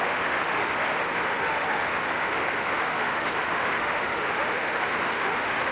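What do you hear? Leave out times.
Theatre audience applauding, a dense, steady clapping.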